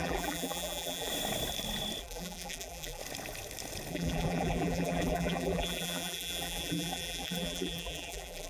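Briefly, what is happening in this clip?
A scuba diver breathing through a regulator underwater: a short hiss on each inhale.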